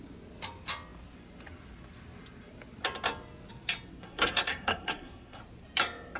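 Metal tools clicking and clinking on the front suspension bolts: scattered sharp clicks, with short runs of ratchet-like clicking a little past the middle.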